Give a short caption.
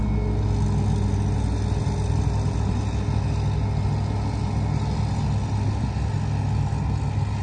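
New Holland self-propelled forage harvester running steadily under load while chopping standing corn for silage, with the silage truck running alongside.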